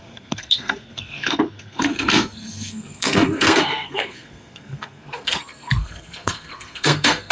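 Handling noise: scattered clicks, knocks and brief rustles at irregular intervals as objects are handled and moved about.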